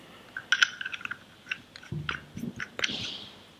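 Light clicks and handling noises as a small stainless-steel vaping atomizer is worked by hand, with a short low hum and a breath near the end.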